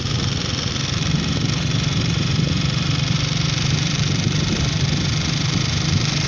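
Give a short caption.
Vehicle driving on a paved road: a steady engine hum with tyre and wind noise.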